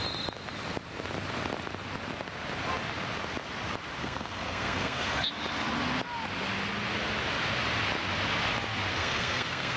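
Street traffic on a wet road in the rain: a steady hiss of rain and tyres with a low engine rumble from a police motorcycle and a coach, growing a little louder in the second half.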